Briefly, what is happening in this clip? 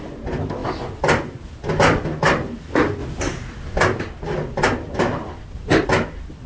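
Golf clubs striking balls at a driving range: a quick, irregular run of about thirty sharp clicks, some much louder than others.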